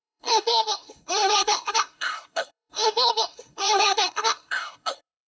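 High-pitched laughter in quick 'ha-ha' pulses, the same burst of about two seconds heard twice in a row with dead silence around it, as if edited in as a laugh effect.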